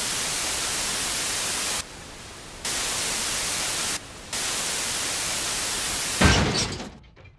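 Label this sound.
TV static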